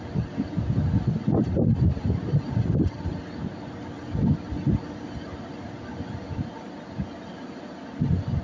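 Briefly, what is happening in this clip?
Steady drone of a ship's engines and machinery, with irregular low rumbling gusts over it.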